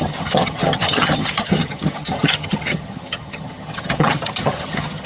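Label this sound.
rescue tools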